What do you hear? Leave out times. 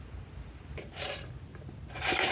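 Hands handle plastic and tin containers, with clicks and taps, and tip small add-ins into a glass baking dish: rattling, crackly pours of beads, glitter and sequins.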